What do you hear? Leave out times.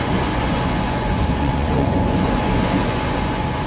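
Mobile wood chipper running continuously, chipping logs fed in by conveyor and blowing the chips out of its spout onto a pile.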